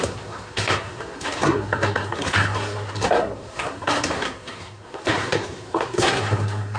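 Footsteps on the rock and gravel floor of a mine tunnel at a steady walking pace, each step a short scuff or crunch with a little echo off the close rock walls.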